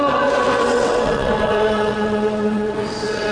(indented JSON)
{
  "date": "2010-09-11 19:30:00",
  "description": "Chanting in the Église Saint-Gervais-Saint-Protais, Paris. Binaural recording.",
  "latitude": "48.86",
  "longitude": "2.35",
  "altitude": "39",
  "timezone": "Europe/Paris"
}